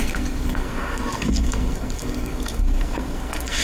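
A person chewing a piece of mango coated in chamoy, heard as quiet, scattered wet mouth clicks.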